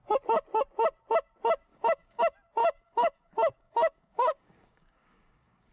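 A rapid, evenly spaced series of about a dozen short goose honks, roughly three a second, lasting about four seconds.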